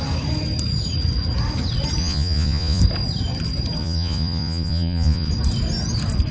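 Baby otter chewing raw catfish, with soft clicks and a couple of louder smacks about two and a half seconds in and near the end. A steady high-pitched insect drone and a few short high chirps run underneath.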